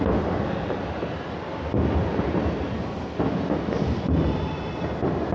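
Distant fireworks going off: about five separate sharp bangs at irregular intervals, two of them close together near the end, over a steady hiss of city background.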